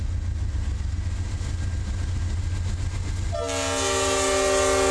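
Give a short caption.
GE C44-9W diesel locomotive rumbling past at close range.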